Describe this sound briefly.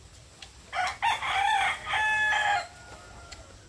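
A rooster crowing.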